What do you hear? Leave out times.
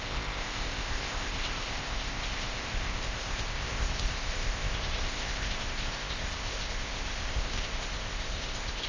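Heavy rain falling steadily on trees, palms and lawn: a dense, even hiss flecked with countless small drop ticks.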